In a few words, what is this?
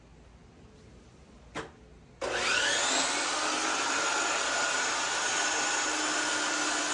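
miter saw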